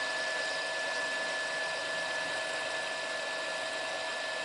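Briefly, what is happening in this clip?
Optimum BF30G mill-drill running steadily as a twist drill bores into a metal block, fed down by hand with the quill wheel. A steady whine of two held tones sits over the machine's even hum.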